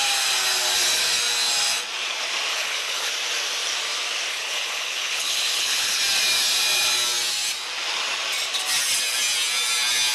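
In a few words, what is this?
angle grinder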